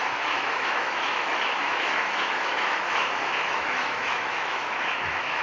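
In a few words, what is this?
audience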